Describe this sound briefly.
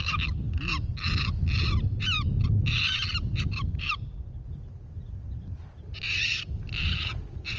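Predator call playing a prey distress sound.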